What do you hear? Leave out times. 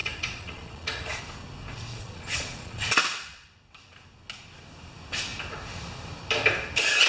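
Scattered clicks, knocks and clattering of tools and parts being handled.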